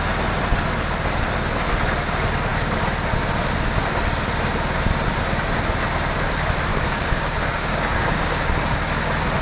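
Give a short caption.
Corn sheller running under load, driven by a small stationary engine that runs steadily, with the dense rattling rush of maize cobs being threshed and kernels pouring from the chute.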